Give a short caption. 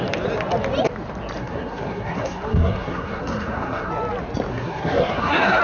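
Spectators' voices at a baseball game.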